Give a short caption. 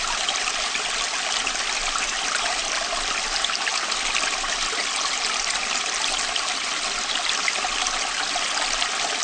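Steady running water, like a flowing stream, with a dense, even rush that does not change.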